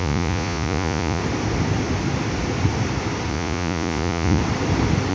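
Steady rushing of a large waterfall, an even wash of noise, with some wind rumble on the microphone.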